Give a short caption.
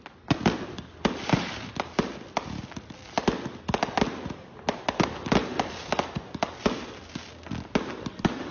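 Fireworks display: a rapid, irregular run of bangs from shells launching and bursting, with crackling between the reports.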